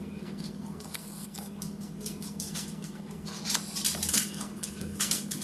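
Small dogs' claws clicking and scratching on a vinyl tile floor as a poodle and her puppies scamper about in play, in quick irregular bursts that are loudest about three and a half seconds in, over a steady low hum.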